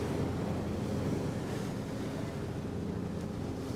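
Wind buffeting the microphone over the rush of sea water along the hull and the steady low hum of the boat's engine.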